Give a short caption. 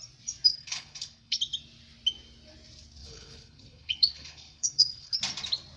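European goldfinch giving scattered short chirps and twittering call notes, some sharp and high, with pauses between them. A few soft taps come in among the calls.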